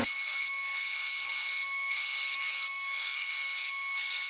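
A 3/4-inch end mill cutting into a steel plate on a milling machine: a steady high-pitched cutting whine that pulses about twice a second.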